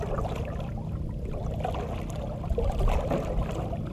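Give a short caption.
Water sloshing and lapping against the hull of a small outrigger boat, in uneven surges, over a steady low hum, with a few small knocks.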